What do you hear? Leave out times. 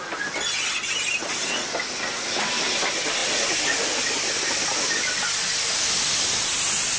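Steam locomotive passing close by at low speed.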